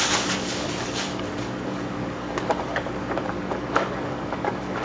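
A few light clicks and taps of a cardboard trading-card box being handled and its lid lifted on a glass desk, over a faint low steady hum.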